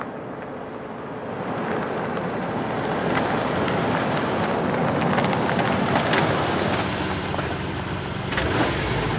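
Pickup truck driving past on a paved road: engine and tyre noise swell over the first couple of seconds, are loudest around the middle, then ease off, with a low engine hum in the last few seconds.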